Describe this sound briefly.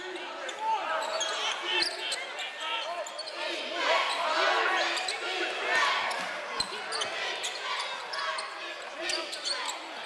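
Basketball shoes squeaking on a hardwood court and a basketball bouncing during live play in a large, echoing gym, with players' shouts.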